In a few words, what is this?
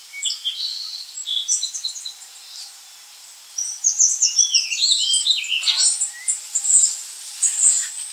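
songbird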